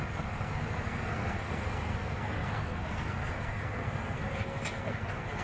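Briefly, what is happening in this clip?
A vehicle driving at highway speed: a steady, loud low rumble of engine, tyres and wind.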